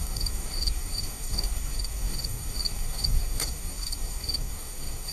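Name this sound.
insect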